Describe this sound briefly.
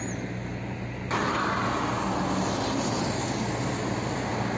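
Steady road and engine noise of a moving car, heard from inside the car.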